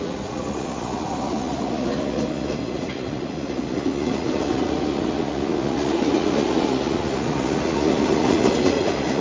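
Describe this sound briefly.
JR 115 series electric train departing: a motor whine rises in pitch as it gathers speed.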